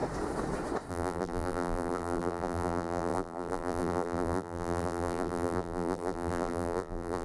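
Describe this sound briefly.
Train running along the line, a steady rumble with wheels clicking over the rail joints.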